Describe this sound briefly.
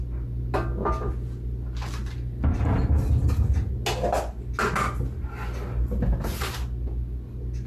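Scattered knocks, clatters and rustles of kitchen items being handled on a countertop, as a metal box grater is set down on a cutting board and a glass bowl is moved.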